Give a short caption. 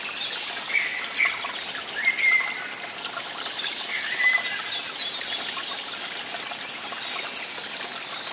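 Water trickling steadily.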